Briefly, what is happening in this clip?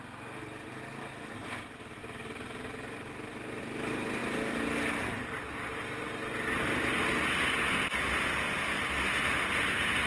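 Motorcycle riding at road speed: a loud, even rush of wind on the microphone over engine and road noise.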